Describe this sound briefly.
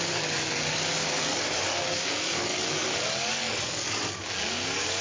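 Several demolition derby cars' engines revving hard together, their pitches climbing and falling over one another as the cars accelerate, back up and ram.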